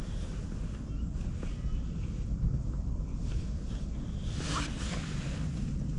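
Wind buffeting the microphone, a steady low rumble, with one short higher-pitched sound a little over halfway through.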